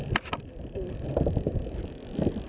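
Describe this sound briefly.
Handling noise: fabric rubbing and scraping against the microphone.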